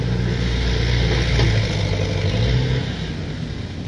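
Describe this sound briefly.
Diesel engines of backhoe loaders running at work.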